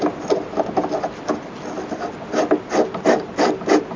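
A knurled nut being screwed by hand onto a freshly cut M16×1 thread, metal scraping and rubbing on the threads: faint at first, then short regular strokes about three a second from a little past halfway. It is a trial fit of the new thread.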